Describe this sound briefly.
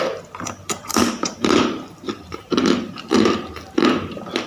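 Close-miked chewing and crunching of a rice meal with kerupuk crackers, in two bouts of rapid crackly bites.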